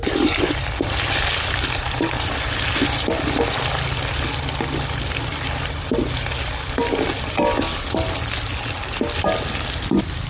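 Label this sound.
frying food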